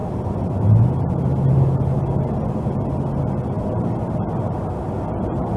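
Car cabin noise at highway speed, recorded by a dash cam: a steady engine and tyre rumble. A low engine hum swells about half a second in as the car speeds up, then settles.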